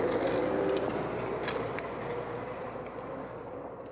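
Outdoor city street ambience, a wash of traffic-like noise with a faint steady tone and a few clicks, fading out gradually.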